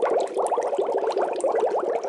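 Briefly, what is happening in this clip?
Aquarium water bubbling steadily: a dense, continuous stream of small bubble pops and gurgles that keeps an even level throughout.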